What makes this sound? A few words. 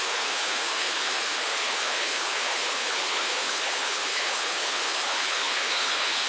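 hiss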